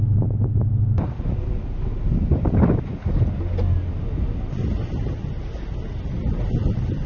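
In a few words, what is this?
boat engine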